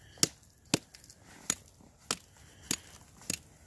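Geologist's rock pick striking rock: about seven sharp, separate blows at a steady pace, roughly one every half second or so, chipping out samples.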